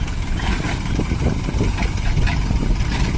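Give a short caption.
Diesel engines of a New Holland 3600 tractor and a backhoe loader running steadily at idle.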